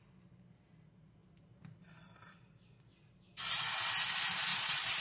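Dosa batter hitting a hot dosa griddle (tawa): a loud, steady sizzling hiss starts suddenly about three and a half seconds in, after a quiet stretch with a few faint clinks.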